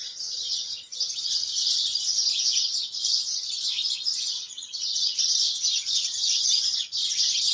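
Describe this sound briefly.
Steady, dense chirping of many birds, with a few faint low thumps.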